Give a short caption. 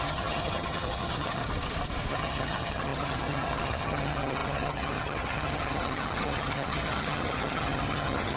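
Sonalika Sikandar DI 745 tractor's diesel engine running steadily under load, driving a Wegman rotavator whose rotating blades churn through the dry soil.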